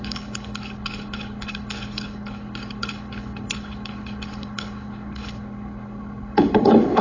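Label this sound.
threaded knob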